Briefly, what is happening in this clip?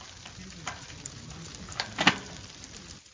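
Snow pellets falling, a faint steady hiss of many light ticks.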